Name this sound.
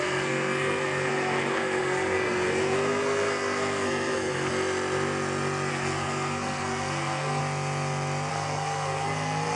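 tractor engine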